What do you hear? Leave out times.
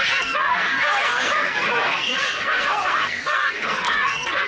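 A baboon troop calling in alarm: many overlapping screams and barks at once, a dense, unbroken chorus of rising and falling calls as the animals flee a crocodile attack.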